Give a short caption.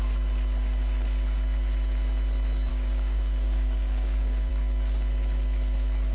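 Steady electrical mains hum, a low 50 Hz drone with its overtones, unchanging throughout.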